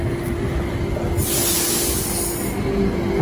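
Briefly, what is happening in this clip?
Passenger train running at a station.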